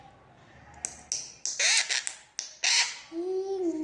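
A pet green parakeet giving several short, harsh squawks with sharp clicks between them, then a steady held note near the end.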